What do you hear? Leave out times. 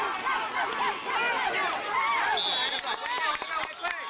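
Football crowd and sideline players shouting and cheering together during a play, many voices over one another.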